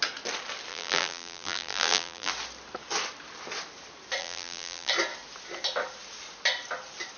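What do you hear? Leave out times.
Irregular metallic clinks and knocks from an aluminium ladder being climbed and a Yagi antenna being handled against its metal wall-mount bracket.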